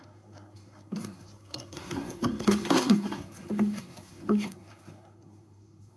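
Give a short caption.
Knocking and rubbing against a wooden parrot box as it is handled.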